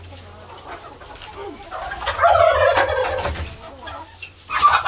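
Laying hens calling, in two loud bursts about two seconds in and again near the end, with softer clucking between.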